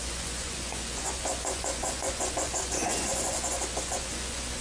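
A 4B graphite pencil scratching faintly on drawing paper in quick, short shading strokes, several a second, starting about a second in.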